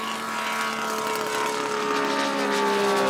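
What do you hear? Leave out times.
Saito FG-90R3 three-cylinder four-stroke radial engine of a giant-scale Hangar 9 Ki-43 Oscar model in flight, running steadily at a constant throttle.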